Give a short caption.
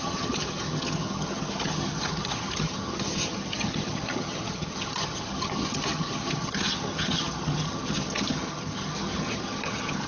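Plastic spoon stirring powder and water into batter in a thin plastic tray.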